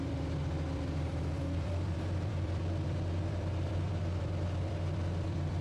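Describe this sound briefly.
Wheel loader's diesel engine running steadily under way, heard from inside the cab, a loud even low drone.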